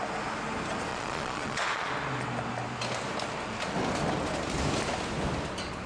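Steady noise on a stage set with scattered knocks and clicks and one sharper bang about one and a half seconds in.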